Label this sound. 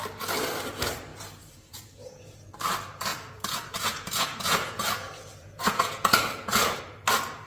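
trowel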